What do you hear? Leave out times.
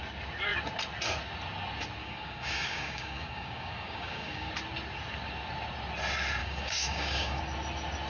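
A man breathing hard, winded from a set of burpees.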